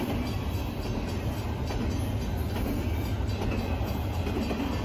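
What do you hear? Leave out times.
A double-stack intermodal freight train's container cars rolling past: a steady rumble of steel wheels on rail with a repeating clickety-clack.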